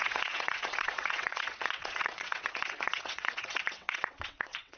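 Audience applauding, many hands clapping together, thinning out to a few last scattered claps near the end.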